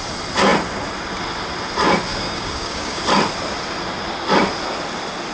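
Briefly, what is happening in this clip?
Steam locomotive pulling away.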